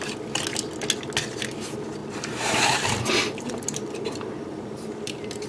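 Hard plastic parts of a Gunpla model kit clicking and rubbing as they are handled and repositioned by hand: a scattering of small sharp clicks, with a brief rubbing sound about two and a half seconds in.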